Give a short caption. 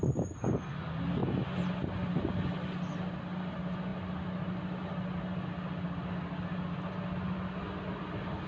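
Vehicle engine running steadily with a low hum, heard from inside the moving vehicle.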